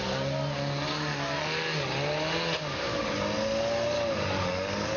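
Off-road trial buggy's engine revving under load as it climbs a steep rocky slope, its pitch rising and falling as the throttle is worked.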